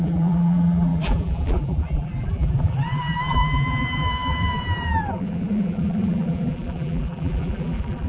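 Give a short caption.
Parasail boat's engine running under load, its hum stepping up in pitch several times as the boat speeds up and the riders lift off the deck.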